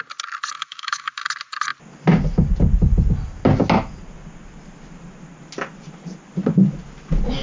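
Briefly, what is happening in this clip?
Wooden blocks and hardware handled on a wooden tabletop: several sharp knocks and clunks, two of them close together.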